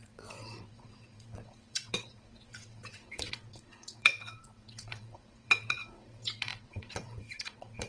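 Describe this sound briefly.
Metal spoon clinking and scraping against a ceramic bowl at irregular intervals while someone eats instant noodles, with chewing between the clinks. A steady low hum runs underneath.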